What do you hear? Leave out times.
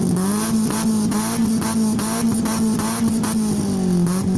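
Fiat Punto HGT's four-cylinder engine sounding through a Remus aftermarket exhaust. It is held at high revs and repeatedly lets off and climbs back.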